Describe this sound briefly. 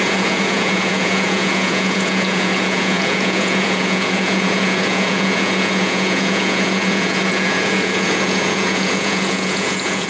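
Hurco BMC 20 CNC vertical machining center milling metal: the spindle runs and the cutter chews through the workpiece over a steady hiss of coolant.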